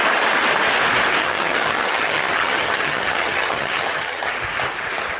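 Audience applause, many hands clapping steadily and slowly dying down toward the end.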